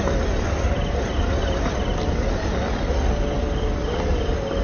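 Electric motor and gearbox of a WPL C24 1/12-scale RC Jeep Wrangler whining as it crawls over river stones, the pitch wavering with the throttle, over a low rumble of wind on the microphone.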